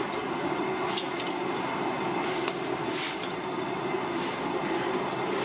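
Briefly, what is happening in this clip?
Water boiling hard in a steel wok over a gas burner, a steady bubbling rush, with a few short metal clinks from the perforated ladle stirring the diced carrot and corn.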